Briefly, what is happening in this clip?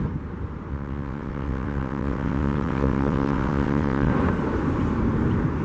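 Steady, unbroken outdoor engine and traffic noise: road traffic passing on a viaduct mixed with the engines of a Boeing 777F taxiing at low power.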